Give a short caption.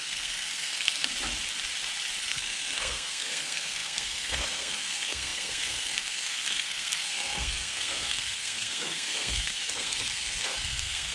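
Steak strips, peppers and melting cheese sizzling on the hot steel of a 22-inch Blackstone flat-top griddle.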